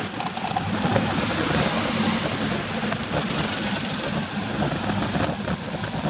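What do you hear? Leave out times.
Wind rushing over a bicycle-mounted camera's microphone, mixed with tyre noise on a wet road and passing car traffic, with a few sudden brief drops in the noise.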